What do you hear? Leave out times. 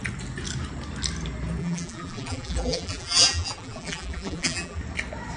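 Eating at a table: scattered light clicks and clinks of a plate and utensils while momos are eaten.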